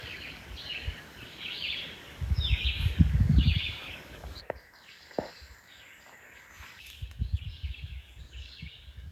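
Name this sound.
bird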